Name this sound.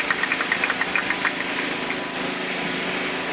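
applause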